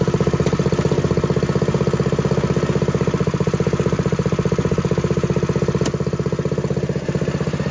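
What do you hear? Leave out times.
Coleman minibike's small single-cylinder engine idling steadily.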